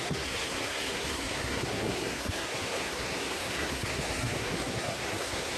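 Heavy typhoon rain pouring down and strong wind blowing hard, with the gusts rumbling roughly on the phone's microphone.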